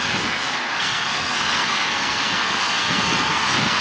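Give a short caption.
John Deere 6215R tractor engine running steadily under load as it pulls a six-furrow reversible plough and comes closer.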